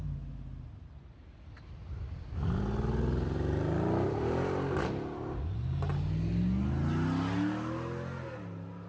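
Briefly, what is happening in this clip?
Cars accelerating away, engines revving up with the pitch climbing and dropping back several times.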